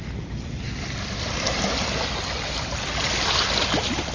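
Small waves lapping and washing over a seaweed-covered rocky shore, a soft wash of water that swells about halfway through and eases off near the end.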